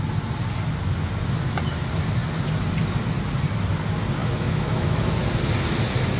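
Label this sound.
traffic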